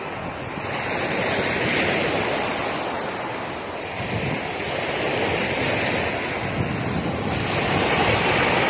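Small sea waves breaking and washing up a sand beach, the surf swelling and easing every few seconds, with a strong wind blowing on the microphone.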